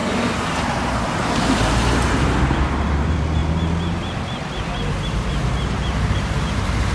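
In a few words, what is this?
car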